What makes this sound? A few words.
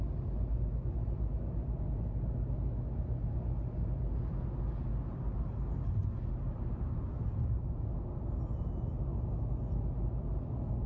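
car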